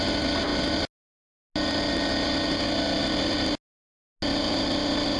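Steady mechanical running noise with a constant hum. It cuts out completely twice, for about half a second each time, then resumes unchanged.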